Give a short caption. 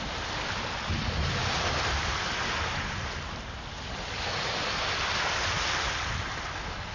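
Lake Michigan waves washing onto the shore.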